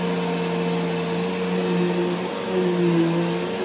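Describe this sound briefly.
Bernina 6100 upright vacuum cleaner running at full power on carpet, a steady motor hum and high whine over airflow hiss, as it is pushed back and forth picking up scattered rice.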